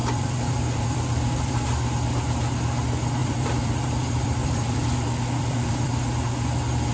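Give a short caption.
Steady motor hum of shop machinery running.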